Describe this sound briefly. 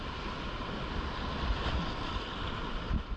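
Rushing whitewater of a river rapid heard from a kayak, with a deep rumble and wind buffeting the camera microphone. A handful of sharp knocks or splashes stand out.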